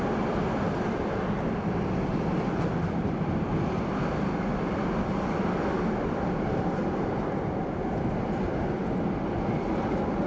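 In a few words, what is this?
freight train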